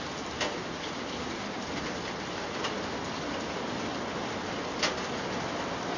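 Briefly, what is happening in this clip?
Steady rain falling.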